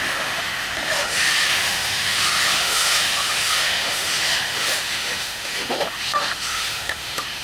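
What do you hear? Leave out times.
Oil and chopped garlic sizzling in a steel wok while a metal ladle stirs, scraping and knocking sharply against the pan.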